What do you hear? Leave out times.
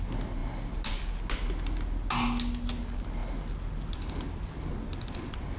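Ratchet and click-type torque wrench at work: short runs of ratcheting and sharp single clicks at irregular intervals, with light metal tool knocks, as the camshaft pulley bolts on a Renault 1.5 dCi timing belt are tightened to 14 Nm.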